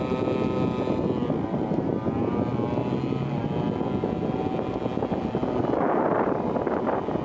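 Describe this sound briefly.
Homemade radio-controlled boat's motor running at high revs as the boat speeds across the water, a steady high whine that wavers in pitch now and then, over a hiss of water and wind.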